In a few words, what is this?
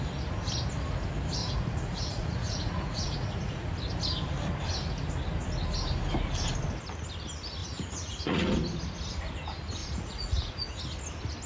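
bird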